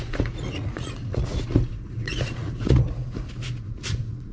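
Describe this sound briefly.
Handling noises from a leather Red Wing Blacksmith boot with a wooden shoe tree inside, being turned, pressed and set down on brown paper.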